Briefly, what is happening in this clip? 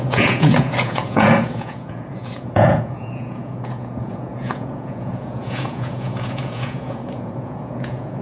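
A deck of tarot cards being shuffled overhand by hand: a fast, uneven patter of card edges clicking together, broken by a few louder knocks. A faint steady hum runs underneath.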